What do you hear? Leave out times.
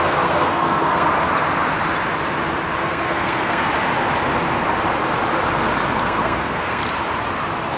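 Boeing 787-8 airliner's jet engines heard from behind as it climbs away after takeoff.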